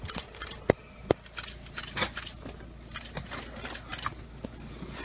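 Scattered sharp clicks and light rattles over a low steady hum: handling noise inside a vehicle cabin as the camera is moved at the window. The two loudest clicks come about a second in.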